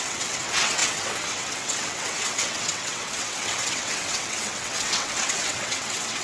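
Rain heavy with volcanic sand and mud falling steadily. It makes a constant patter of small drop hits on the surfaces around.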